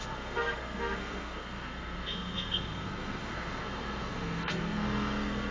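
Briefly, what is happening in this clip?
Steady low drone of a stopped fire truck's idling engine heard through its dashcam, with road traffic passing.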